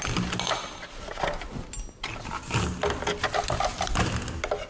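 Plastic clicking, knocking and scraping as a vacuum hose is pushed and twisted into the dust port at the back of a mitre saw, which it does not fit well.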